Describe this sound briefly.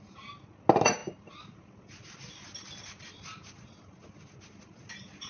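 Dough being rolled out and smoothed by hand on a floured counter: scattered light knocks and clicks of the rolling pin.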